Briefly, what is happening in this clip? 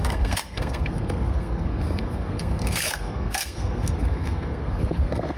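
Rumbling handling noise with scattered sharp clicks.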